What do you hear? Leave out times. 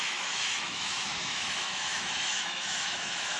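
Steam locomotive No. 90, a small tank engine, hissing loudly with escaping steam as it moves slowly forward.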